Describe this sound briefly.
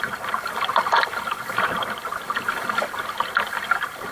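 Water splashing and slapping against a plastic sit-on-top kayak's hull as it is paddled.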